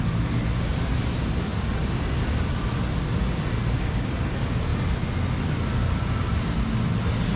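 Steady low rumble and hiss of a working plastics-moulding factory floor: machinery and ventilation running, with no single sound standing out.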